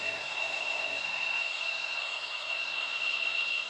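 Flex Turbo hammer drill running flat out in reverse with turbo mode on, backing a long lag screw out of a log: a steady high motor whine over the screw's turning, creeping slightly higher in pitch.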